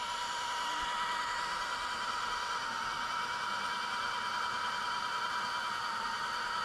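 Home-built 3D printer running a print: a steady mechanical whir with several steady high tones, from its fans and motors, growing slightly louder about half a second in.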